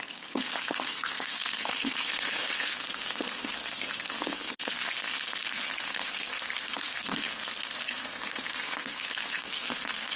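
Pig's feet deep-frying in hot oil at about 350 degrees: a dense sizzle that builds a second or two in, with frequent sharp pops and crackles of spattering oil.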